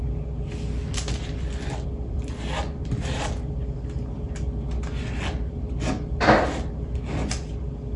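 Spatula scraping ointment into a small plastic ointment jar: a series of short scrapes and rustles as the ointment is worked down the sides, the loudest about two-thirds of the way through.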